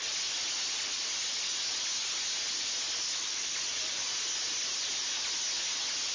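Tesla coils discharging, with lightning arcs striking the performers and the rods in their hands: a loud, steady crackling hiss of electric sparks.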